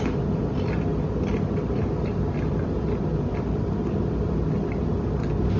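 A person chewing popcorn: faint crunches and mouth clicks scattered through, more of them near the end, over a steady low room hum.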